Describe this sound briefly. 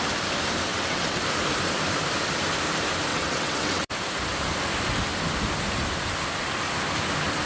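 Heavy tropical-storm rain pouring down, a loud steady rush.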